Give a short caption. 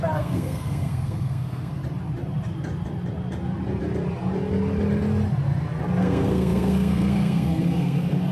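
Street traffic: motorcycle and auto-rickshaw engines passing close, swelling and fading.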